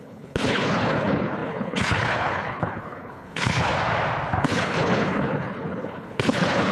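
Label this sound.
fireworks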